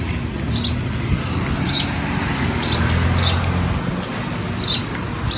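A bird repeating a short, high, falling chirp about once a second, seven times, over a low steady rumble that stops about two-thirds of the way through.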